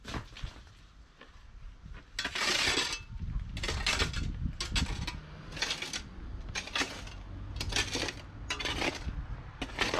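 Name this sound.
shovel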